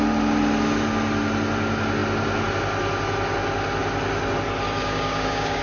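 Tractor-driven wheat thresher running steadily under the tractor's engine, a continuous mechanical drone with a fast, even pulse.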